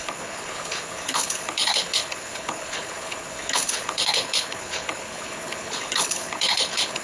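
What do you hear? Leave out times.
Homemade frame-by-frame film telecine at work.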